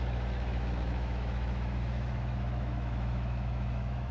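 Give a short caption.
Old tractor's engine running hard as the stuck tractor is worked free.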